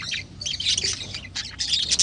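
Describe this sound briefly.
A flock of budgerigars chattering in a rapid run of short, high-pitched chirps that overlap one another.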